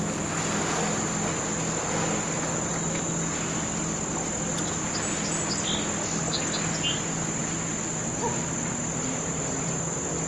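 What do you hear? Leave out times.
Steady high-pitched insect chorus, with a few clusters of short, high chirps and a low steady hum underneath.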